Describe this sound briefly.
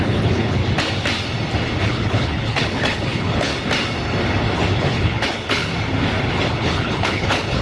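Intermodal freight train rolling along, its wagon wheels clicking irregularly over rail joints over a steady low rumble.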